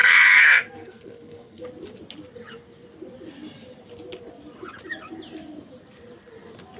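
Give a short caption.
House crows cawing.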